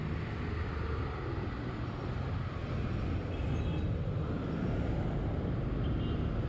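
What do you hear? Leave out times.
Riding a motorcycle in city traffic: a steady, loud, low rumble of engine and road noise.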